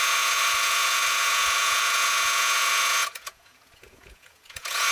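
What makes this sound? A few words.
sewing machine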